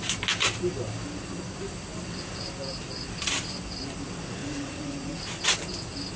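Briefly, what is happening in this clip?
A few sharp clicks and snaps from hands breaking apart and peeling garlic cloves.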